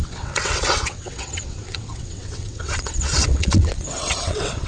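Eating sounds: chewing and lip smacks, with scattered small clicks and rustles as grilled fish and bamboo shoot are picked apart by hand.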